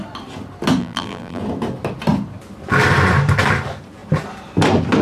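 Metal hand tool scraping and clinking against a fiberglass boat hull, digging out old marine sealant: a string of sharp clicks and knocks, with a longer scrape about three seconds in.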